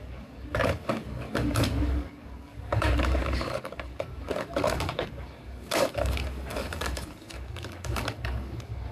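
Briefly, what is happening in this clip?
Small hard plastic pieces clicking and tapping at irregular intervals as toy lollipop parts are fitted into the slots and onto the hook of a plastic toy candy cart.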